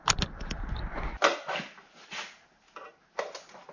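Handling noise from a hand-held camera: a quick run of clicks and knocks from fingers on the camera body over a low rumble. The rumble then stops suddenly, leaving only a few faint rustles.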